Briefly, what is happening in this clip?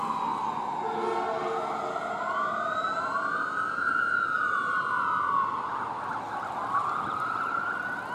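Wailing sirens of a fire engine and a rescue unit responding, two slow rising-and-falling sweeps overlapping out of step. They fade gradually as the vehicles pull away.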